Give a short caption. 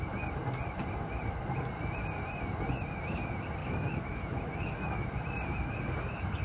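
Running noise of an E231-series electric train from inside the driver's cab: a steady rumble of wheels on rail, with a thin wavering high whine over it and a few sharp clacks.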